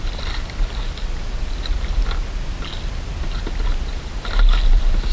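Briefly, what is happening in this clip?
Sea water slapping and splashing against a small outrigger boat's hull and float in an irregular run of short splashes, over a steady low wind rumble on the microphone.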